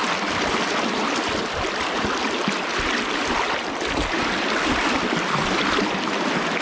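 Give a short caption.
Fast, shallow river current rushing and splashing around a wading angler's legs, a steady rush of water.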